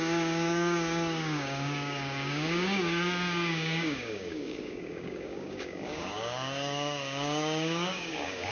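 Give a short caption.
Chainsaw running at high revs through a series of cuts into a tree trunk.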